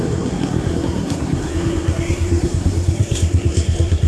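Motorcycle engine running on the road, a low steady beat of about eight pulses a second that grows louder toward the end as it draws nearer.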